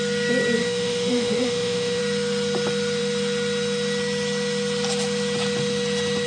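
Steady electrical hum with a few faint handling clicks, and a couple of brief spray-bottle squirts about five seconds in.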